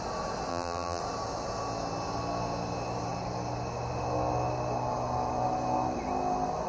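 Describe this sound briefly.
Fastlane Jawbreaker 3.5-channel RC helicopter's electric motors and rotors whirring steadily as it lifts off and climbs, the pitch shifting a few times with the throttle.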